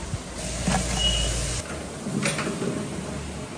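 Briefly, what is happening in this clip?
A long-handled metal ladle clanking and scraping against large metal cooking pots as food is stirred, in irregular knocks over a steady low hum.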